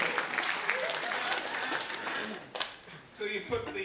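A large audience laughing and clapping. It dies away about three seconds in, and a man's voice starts near the end.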